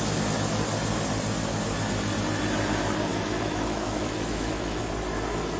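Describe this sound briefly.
Police helicopter in flight: a steady rotor beat over a continuous engine noise with a high, steady turbine whine.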